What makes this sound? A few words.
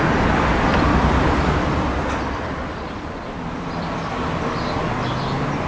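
engine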